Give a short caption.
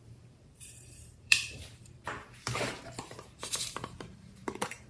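Small plastic glitter containers being handled and tapped against a glass bowl of slime as glitter is shaken out: irregular light clicks and clinks.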